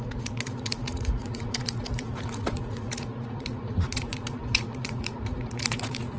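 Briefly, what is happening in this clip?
Fingers and a fingernail picking and tugging at a sealed plastic packaging pouch, making irregular small crinkles and clicks, over a steady low hum.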